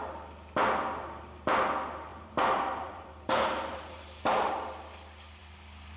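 Six sharp knocks of a metal spoon, about one a second, each ringing briefly and dying away; they stop about four seconds in. Oil frying in the pan runs faintly underneath.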